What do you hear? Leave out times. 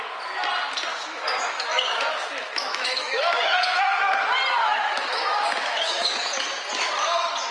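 Many overlapping voices of players and spectators in a large echoing sports hall during a youth basketball game, with basketballs bouncing on the hardwood-style court floor.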